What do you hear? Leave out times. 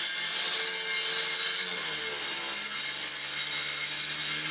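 Skil circular saw with a diamond turbo-rim blade cutting a 45-degree bevel through a granite countertop slab: a steady, high-pitched whine with the rasp of the blade in the stone.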